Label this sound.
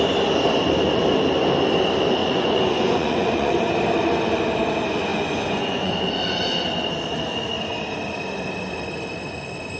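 subway train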